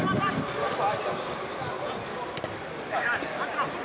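Football players shouting and calling to each other on an open pitch, in short bursts, with a single sharp thud of a football being kicked a little past halfway.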